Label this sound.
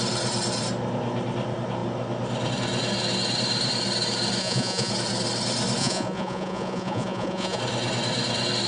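wood lathe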